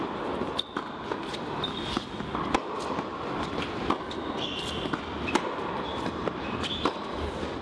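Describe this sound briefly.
Tennis rally: rackets strike the ball and the ball bounces on the court, heard as repeated sharp knocks over a steady, loud background noise.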